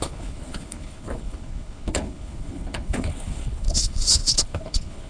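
Knocks and rattles of a landing net holding a flathead catfish being swung in and set down on a metal boat deck, with a quick loud flurry of rattling about three and a half seconds in, over a low rumble.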